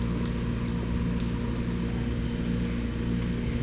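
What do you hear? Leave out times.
Chihuahua gnawing a rawhide bone: faint, irregular clicks and crunches of teeth on the chew, over a steady low hum.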